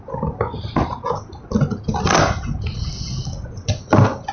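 A cardboard box insert being handled by hand: a few sharp knocks and scrapes, the loudest about two seconds in and another about four seconds in.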